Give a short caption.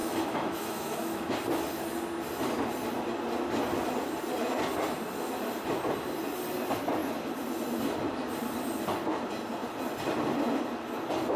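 Fukui Railway Type 200 articulated railcar (car 202-2) running along the line: wheels clicking over rail joints at irregular intervals.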